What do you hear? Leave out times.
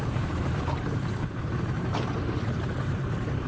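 Strong wind buffeting the microphone in a low, steady rumble, over choppy water splashing.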